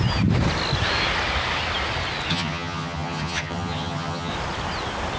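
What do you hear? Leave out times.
Open-country background: small birds chirping over a faint steady rush of wind.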